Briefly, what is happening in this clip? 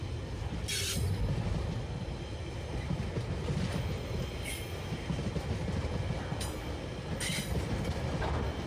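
Freight train wagons rolling past on the rails.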